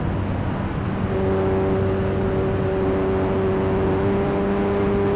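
Wind rushing past the onboard camera of an FPV model plane, joined about a second in by the steady hum of its electric motor and propeller under power, which holds one pitch.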